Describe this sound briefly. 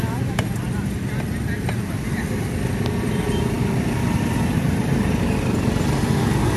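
Steady low rumble of motor traffic with voices in the background, and a few sharp knocks of a cleaver chopping fish on a wooden stump block.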